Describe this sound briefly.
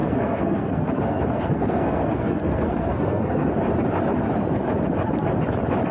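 Steam train running on the Isle of Man Railway's narrow-gauge track.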